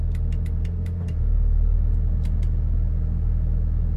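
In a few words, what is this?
UTV engine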